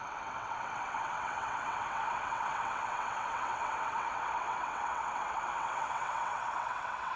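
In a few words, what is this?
hiss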